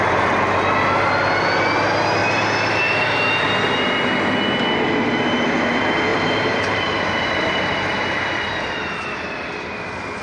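DB class 218 diesel-hydraulic locomotive working under power close by: the diesel engine runs with a high whine that rises, holds, then sinks. The sound fades in the last few seconds as the locomotive moves away.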